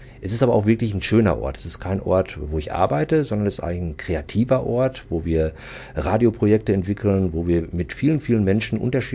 St. Barbara-Klinik Hamm-Heessen, Am Heessener Wald, Hamm, Germany - Ralf Grote - radio at the edge of the forest...
We are with Ralf Grote, behind a window of the “St Barbara Hospital”… or better, one of the large windows of a Radio studio of the “Bürgerfunk” (community radio) of the city. What makes this place so special that Ralf can be found here, often on several evening of the week, after work, making radio. Ralf beginning to tell, and opens the window to the forest…
The “Radio Runde Hamm” (RRH) is an open studio, where residents can come to make Radio programmes, or learn how to do it. A group of radio-enthusiasts between 17 and 70 years old is “running the show”, assisting and training new-comers. Ralf Grote is part of this since 1999, today he’s the studio manager…
Wir stehen mit Ralf Grote an einem Fenster der “Barbaraklinik” … oder besser, des Studios der Radio Runde Hamm. Was macht diesen Ort so besonders, dass Ralf hier mehrmals in der Woche abends, nach getaner Arbeit noch hier zu finden ist…? Ralf erzählt und öffnet das Fenster zum Wald….